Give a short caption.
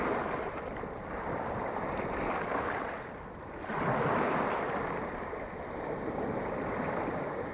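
Small sea waves breaking and washing over a pebble shore.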